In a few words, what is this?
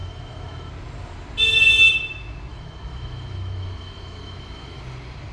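vehicle horn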